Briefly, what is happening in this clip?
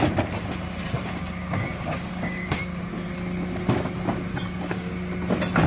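Refuse truck (a DAF CF with a Heil Powerlink body) running at the kerb while its Terberg OmniDEL hydraulic bin lifter takes and tips a wheelie bin.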